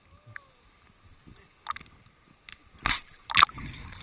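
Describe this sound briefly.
River water splashing and sloshing against a camera at the waterline.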